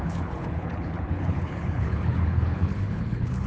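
Steady low rumble of outdoor urban background noise, with a low engine-like hum.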